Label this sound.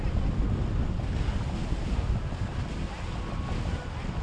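wind noise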